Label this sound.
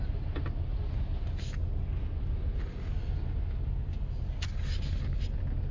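truck engine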